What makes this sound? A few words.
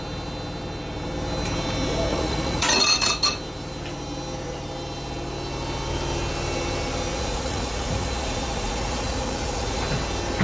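frying oil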